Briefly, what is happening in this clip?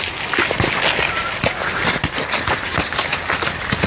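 Footsteps on a gravel path, irregular steps with a few sharper clicks.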